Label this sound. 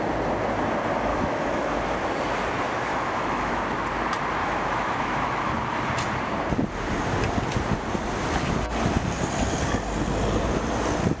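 road traffic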